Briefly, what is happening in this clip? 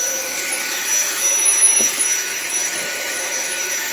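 Dyson V7 cordless stick vacuum running with its motorised brush head pushed back and forth over carpet, a steady high-pitched motor whine.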